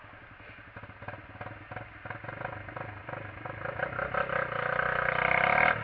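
SYM XS125-K motorcycle's engine pulling under throttle out of a roundabout, growing steadily louder over several seconds, then falling away sharply near the end as the throttle is closed.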